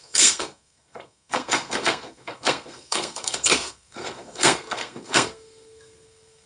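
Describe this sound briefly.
Metal clicks and rattles of a doorknob and its latch being worked.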